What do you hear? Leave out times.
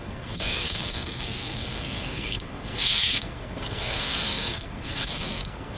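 Gravity-feed airbrush spraying paint in repeated bursts of hiss as the trigger is pressed and released, about nine in all. The early bursts are longer, the later ones shorter and quicker.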